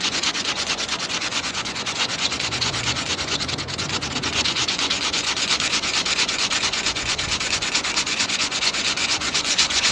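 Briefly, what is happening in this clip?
Sandpaper rubbed by hand over gel coat repair patches on a fibreglass boat hull, in fast, continuous scrubbing strokes, smoothing the filled spots flush.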